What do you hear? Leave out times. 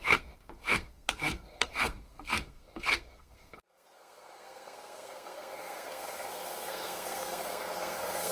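Hand filing a wooden sword handle clamped in a vise.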